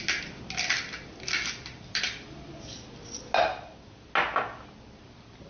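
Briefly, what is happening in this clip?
Kitchenware being handled during food preparation.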